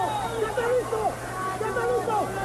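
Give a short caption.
Arena crowd at a boxing match: many voices shouting and calling over one another, over a steady low broadcast hum.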